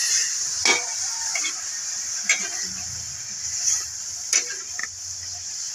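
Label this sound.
wok stirring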